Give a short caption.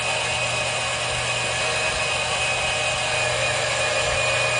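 Electric oil extractor pump, running off the car battery, running steadily with a hum and a high whine as it sucks engine oil up through the dipstick tube.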